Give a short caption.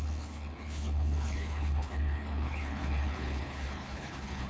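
A paintbrush being worked through wood preservative onto a pine board, under a steady low rumble.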